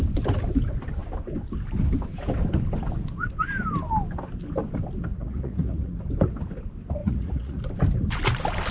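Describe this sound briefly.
Water slapping against a small boat's hull, with wind buffeting the microphone and many small knocks.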